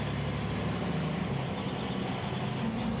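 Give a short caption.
Mercedes-Benz O345 Conecto city bus's diesel engine and Voith automatic transmission heard from inside the cabin while driving, the engine note rising and falling.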